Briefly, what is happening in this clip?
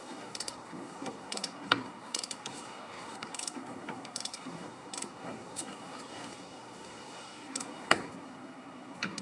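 Ratchet wrench on a deep socket clicking as a new oil pressure switch is tightened toward its 10 Nm torque.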